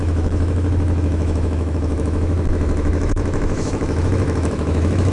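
Nissan Sentra coupe's engine idling steadily with a low drone as the car creeps forward after its burnout.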